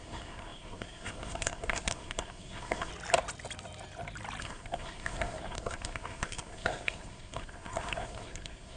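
Double-bladed kayak paddle stroking through pond water: splashes and drips from the blades, with scattered sharp knocks and clatter.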